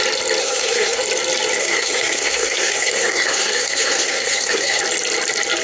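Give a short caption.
Thin streams of water from a homemade Kelvin water dropper falling and splashing steadily into metal cans.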